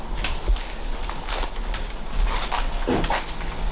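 Rear cargo door of a Ram ProMaster City van being handled and swung open: a series of short latch clicks and knocks over a steady low rumble.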